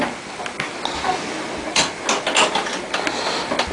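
A door being shut and its lock hardware worked: a series of sharp clicks and knocks, the loudest about halfway through.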